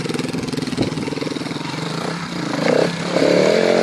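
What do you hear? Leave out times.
AJP PR4 enduro motorcycle's single-cylinder four-stroke engine revving in bursts as it is ridden up a rocky trail.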